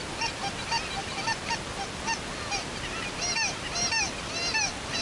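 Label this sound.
goose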